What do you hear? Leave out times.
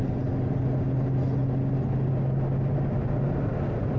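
2010 Ford Focus XR5 Turbo, fitted with aftermarket intake and exhaust, cruising at a steady speed, heard from inside the cabin: a steady engine drone over constant tyre and road rumble. The car has a turbocharged 2.5-litre five-cylinder engine.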